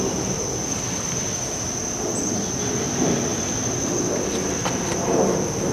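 Crickets chirring steadily in one high, unbroken tone, over a low background rumble, with a couple of faint clicks near the end.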